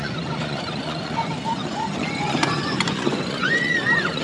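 Electric motor of a battery-powered ride-on toy motorcycle humming steadily as it drives along, with a couple of sharp clicks about halfway through.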